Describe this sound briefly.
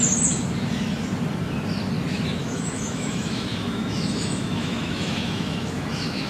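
Songbirds chirping in several bursts of quick high notes, over a steady low background hum.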